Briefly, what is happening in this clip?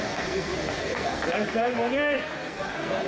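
Several players' voices talking and calling over one another, no one voice clear, with a light hiss of background noise.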